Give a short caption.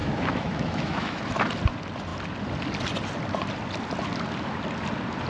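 Wind blowing on the microphone over a steady low hum.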